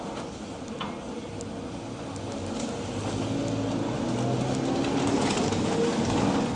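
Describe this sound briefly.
Mercedes Sprinter minibus engine heard from inside the cabin, pulling away.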